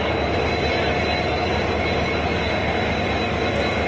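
WDP4D diesel-electric locomotive running with a steady, even engine drone close by.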